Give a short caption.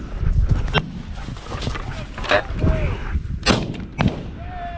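A rapid string of shotgun shots from several hunters, about a dozen in all, some close and loud, others fainter from guns further off.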